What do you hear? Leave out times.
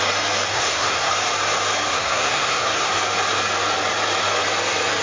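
Handheld hair dryer running steadily while it is worked over a wet cat's fur: an even rushing hiss of blown air.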